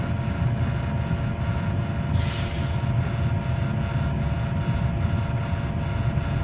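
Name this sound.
machine hum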